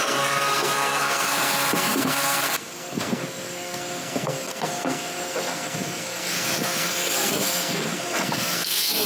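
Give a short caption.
Handheld electric power tools working wood. Clicks and knocks come first.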